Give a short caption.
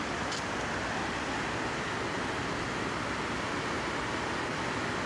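Fast-flowing mountain river rushing steadily.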